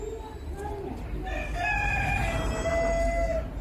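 A rooster crowing: one long call of about two seconds, starting about one and a half seconds in, after a few shorter, lower calls.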